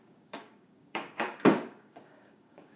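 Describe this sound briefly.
Floor hockey on a tile floor: a mini hockey stick knocking a small puck and clacking on the tiles in a quick, irregular series of sharp knocks.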